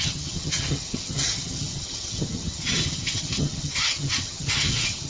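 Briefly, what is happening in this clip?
Dental suction tip hissing in irregular bursts as it draws blood and pus from an incised gum abscess, over a low steady rumble.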